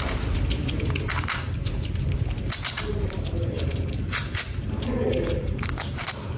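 A squirrel nibbling a crisp cracker: short sharp crunching clicks in small clusters, over a steady low hum.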